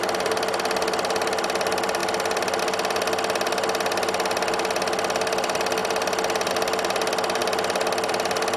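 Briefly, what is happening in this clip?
Film projector running: a steady mechanical whir and fast clatter with a constant hum.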